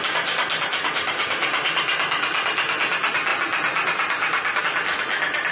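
ASMI (Advanced Spinal Mobilisation Instrument) handpiece running, its pistons pulsing rapidly and evenly against the patient's back, a steady mechanical buzzing rattle at about seven pulses a second.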